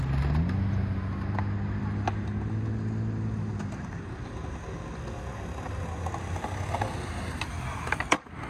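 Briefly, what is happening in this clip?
Skateboard wheels rolling on concrete, with a few sharp clacks of the board.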